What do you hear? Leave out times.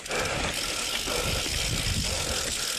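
Mountain bike ridden down a rough, slippery forest trail, heard from the bike: tyres rolling over dirt and roots with the chain and frame rattling over the bumps.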